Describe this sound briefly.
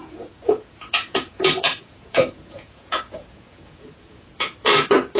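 Irregular metal clinks and knocks as a piston and connecting rod are pushed out through the cylinder bore of a BMW N52 engine block, in two clusters, one with a brief metallic ring.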